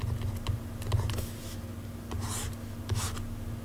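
Stylus tip tapping and scraping on a graphics tablet during handwriting: light clicks at first, then a few longer scratchy strokes as lines are drawn.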